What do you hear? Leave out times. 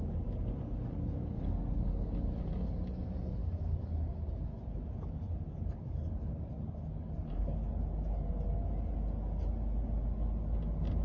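Steady low rumble of a moving vehicle: engine, road and wind noise while riding in traffic.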